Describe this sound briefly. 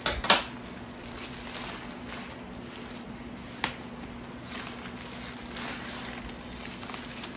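Plastic bubble-wrap packaging being handled, crinkling and rustling, with scattered sharp clicks and taps.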